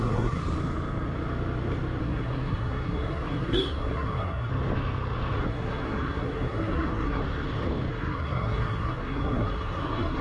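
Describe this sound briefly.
Yamaha FZ motorcycle engine running under way, a steady low drone whose pitch steps up and down a few times, over road and traffic noise.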